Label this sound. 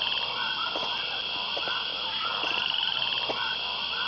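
frogs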